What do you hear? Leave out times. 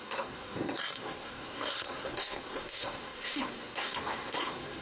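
Hand tool working a fastener on an old riding mower's engine.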